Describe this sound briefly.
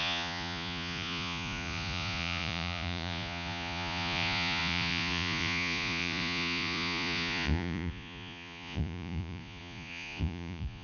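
A jet engine on a jet-powered monster truck runs at full power, blasting its exhaust into a burning car.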